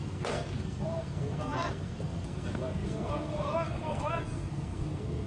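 A single sharp pop about half a second in, a pitched baseball smacking into the catcher's mitt, followed by distant shouted voices of players on the field.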